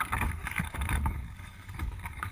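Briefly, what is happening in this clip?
Knocks, bumps and rubbing on a canoe's hull as the canoe is turned over and moved, heard through a camera fixed to the hull, over a low rumble of handling noise.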